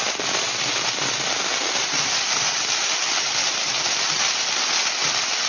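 A long string of firecrackers going off in a rapid, unbroken crackle of small bangs, steady in loudness throughout.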